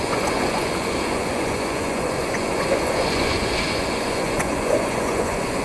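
Water sounds of kayaking on a still cave river: a steady low hiss of water, with two faint knocks about two and a half and four and a half seconds in.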